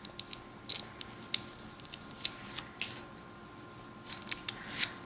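Light, irregular clicks and taps of small plastic toy pieces being handled and fitted together, with a quick cluster of sharper clicks near the end.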